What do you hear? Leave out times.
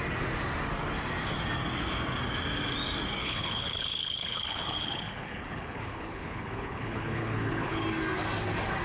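City street traffic: a steady rumble of passing cars and other motor vehicles, with a few brief high-pitched tones over it.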